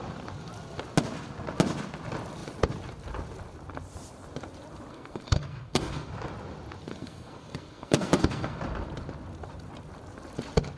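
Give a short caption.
Fireworks display: aerial shells bursting with dozens of sharp bangs, coming irregularly and at times in quick clusters, over a steady low rumble between the bangs.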